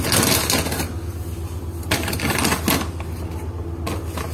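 Two short bursts of clicking and scraping handling noise, each about a second long, over a steady low hum.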